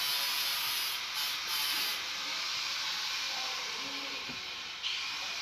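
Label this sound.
vehicle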